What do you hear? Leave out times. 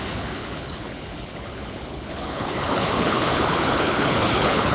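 Sea surf breaking on a sand-and-pebble beach, the wash swelling and fading in three long surges, with a couple of faint clicks.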